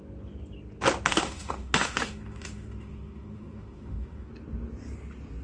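A small ball rattling and knocking against the plastic dividers of a compartment tray as cats paw at it: a quick run of sharp clatters about a second in, then a few lighter clicks.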